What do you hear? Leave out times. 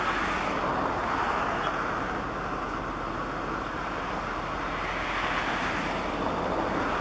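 Hyundai crawler excavator's diesel engine running under load.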